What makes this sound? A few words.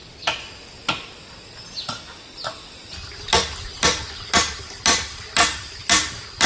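chopping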